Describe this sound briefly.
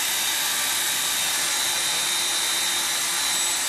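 Bench band saw running steadily, its blade cutting through a pine board, a constant high-pitched machine whine.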